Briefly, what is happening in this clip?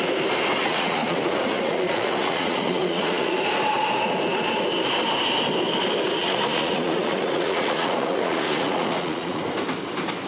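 Electric passenger trains running past on the line: a steady, loud rumble of wheels on rail.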